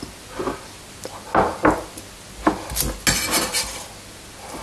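Steel cleaver blade knocking and scraping on a wooden cutting board as diced chicken is gathered onto it: a few sharp clacks spread out, then a brief scrape.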